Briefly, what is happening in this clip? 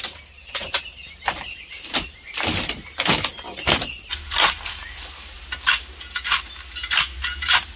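Footsteps knocking on a split-bamboo slat floor.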